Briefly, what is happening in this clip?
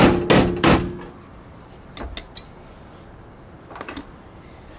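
Hammer blows on sheet metal in a car's engine bay.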